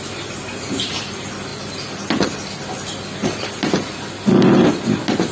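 Laptop touchpad clicking as colours are filled in: about four sharp single clicks spaced roughly a second apart, with a louder, muffled thump or rub lasting about half a second a little past the middle.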